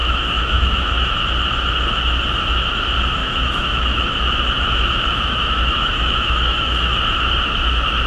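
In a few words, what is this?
frog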